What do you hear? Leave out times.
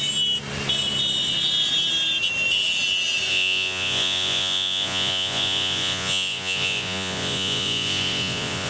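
A long stream of motorcycles riding past, their engines running in a steady rumble, with horns honking again and again in several spells over it.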